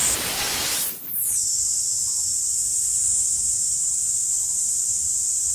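Steady high-pitched insect chorus with no words over it. It opens with a rush of hiss that sweeps down in pitch and cuts out about a second in.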